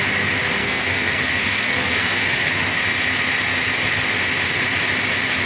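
Steady, loud running noise of an industrial woodworking line, with conveyors and machinery going and a continuous airy hiss over a low hum.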